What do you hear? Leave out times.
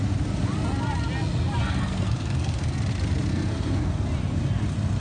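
Several ATV engines running as four-wheelers drive through a mud pit: a steady low engine drone throughout.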